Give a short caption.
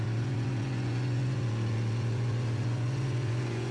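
Off-road truck engine running hard under load in deep mud.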